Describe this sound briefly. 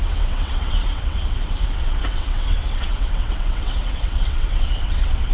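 Low, steady rumble of a jet airliner passing high overhead.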